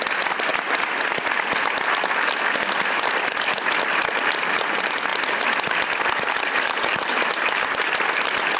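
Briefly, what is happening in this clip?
Large audience clapping steadily and loudly, a dense unbroken applause.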